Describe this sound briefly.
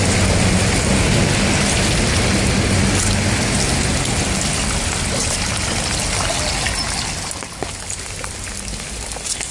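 Rain falling.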